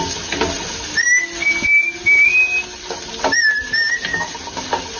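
Someone whistling two short runs of notes, about a second in and again about three and a half seconds in, over garlic and red onion sizzling in oil as a wooden spatula stirs them in the pan.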